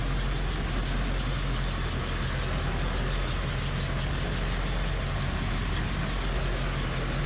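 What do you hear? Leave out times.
Farm tractor engine running steadily at idle, heard close up.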